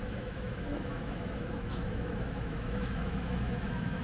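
Busy street-market ambience: a steady low rumble of background noise, with two short sharp clicks about two and three seconds in.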